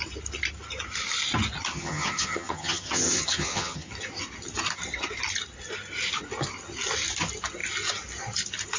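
Close-up eating sounds: chewing and lip-smacking on fried chicken, with small crackles of the crispy breading and flatbread as they are torn by hand. One louder noise about two and a half seconds in.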